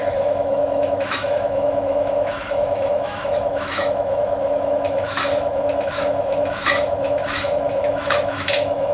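Small electric motors of an RC excavator whining steadily as the arm and bucket move, with short scraping sounds repeating every half second to a second as the bucket works into sand and dirt.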